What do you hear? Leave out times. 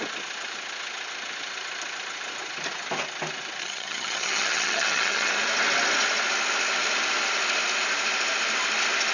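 Caterpillar D7 bulldozer's diesel engine running while the dozer pulls a plow. The sound swells and eases.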